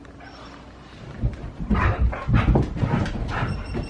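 Siberian huskies starting to play: a run of paw thumps and scrabbling on the couch and floor, beginning about a second in.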